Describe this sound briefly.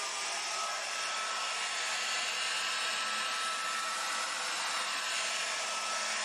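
Handheld hair dryer running at speed: a loud, steady rush of air with a high motor whine.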